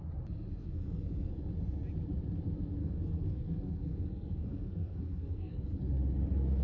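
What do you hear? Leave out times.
Car road noise heard from inside the cabin while driving: a loud, steady low rumble of engine and tyres.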